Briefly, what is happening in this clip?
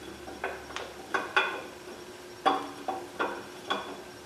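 Camshaft being slid and wiggled through the cam bearings of a small-block Chevy 350 block, giving light, irregular metallic clinks and taps as the lobes and journals touch the bearings. A faint steady hum runs underneath.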